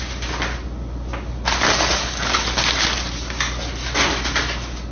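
Crumpled newspaper packing rustling and crinkling as it is gathered and moved. It comes in several bursts, with a short pause about a second in.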